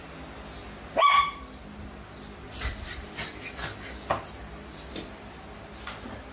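A puppy gives one short, high-pitched bark about one and a half seconds in, followed by a few faint taps.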